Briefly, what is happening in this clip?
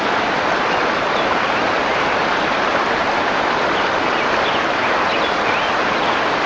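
Mountain creek flowing: a steady, even rush of water, flecked with small splashes.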